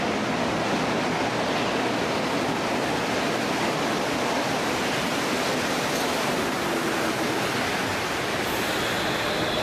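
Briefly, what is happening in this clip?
Canadian Vickers MR-63 rubber-tyred metro train pulling into the station along the platform: a steady rush of tyre and running noise.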